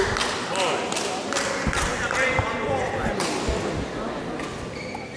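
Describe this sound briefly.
Badminton hall ambience: distant voices murmuring, with scattered sharp hits and short shoe squeaks from play on neighbouring courts, echoing in the large hall.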